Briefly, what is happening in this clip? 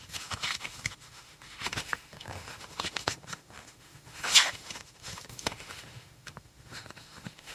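Pages of a small glossy booklet being turned by hand: intermittent paper rustles and flicks.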